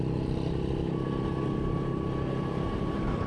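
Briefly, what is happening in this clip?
Small motorcycle engine running steadily at a cruise, heard from the rider's seat, with a low rumble under it.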